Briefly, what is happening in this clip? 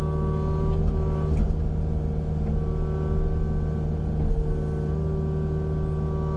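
Heavy land-clearing machine's engine running steadily, its tones stepping slightly in pitch a few times, with a few brief knocks over it.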